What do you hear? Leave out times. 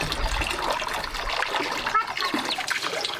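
Water pouring from a metal pipe into plastic buckets, splashing and trickling as they fill.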